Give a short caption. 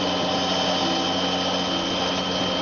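Triumph Tiger 800 XC's three-cylinder engine running steadily at cruising speed, with wind and road noise over it and a thin high whine.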